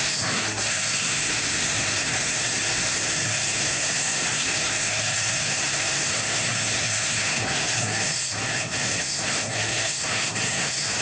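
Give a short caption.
Wooden dal masher churning cooked lentils in an aluminium pot, rubbing and swishing through the thick dal with irregular small knocks against the pot, over a steady hiss and low hum.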